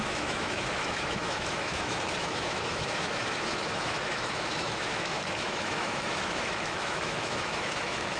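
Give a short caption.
Model train running along the track: a steady rolling noise with scattered clicks.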